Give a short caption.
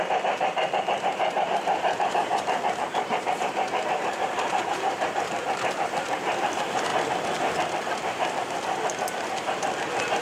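Gauge 1 (1:32 scale) model freight train running past: double-headed model steam locomotives with a fast, rhythmic exhaust beat, and tank wagons and open freight wagons rolling and clattering along the track.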